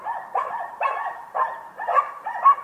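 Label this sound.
dog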